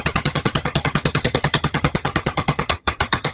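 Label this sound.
ratchet wrench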